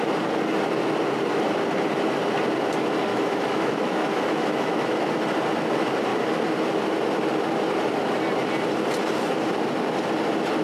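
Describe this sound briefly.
Steady cabin noise inside a Boeing 737-700 in flight: its CFM56-7B jet engines and the airflow over the fuselage make an even rushing noise with a low steady hum under it.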